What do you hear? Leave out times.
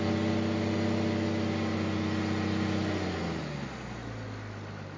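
1998 Dodge Ram's 5.9-litre Cummins inline-six turbodiesel, heard from inside the cab, idling.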